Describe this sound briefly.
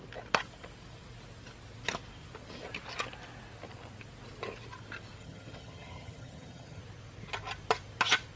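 Scattered sharp clinks and knocks of utensils against a cooking pan over a steady low hum.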